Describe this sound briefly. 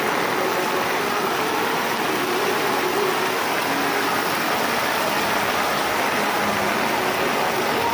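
Steady rush of heavy rain and floodwater flowing across a road, an even noise that holds at one level throughout.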